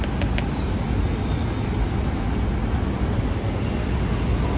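Steady low rumble of city traffic ambience, with five quick, light high-pitched clicks in a row about a quarter second to half a second in.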